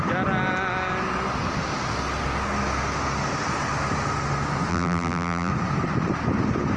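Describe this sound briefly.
City street traffic noise.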